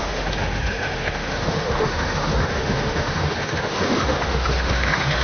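Water pouring steadily from a tap into a bucket and splashing over onto the ground, a continuous rushing splash.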